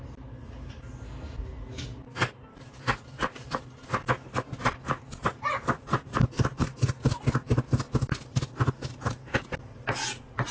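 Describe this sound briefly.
A kitchen knife chopping tomatoes on a wooden chopping board.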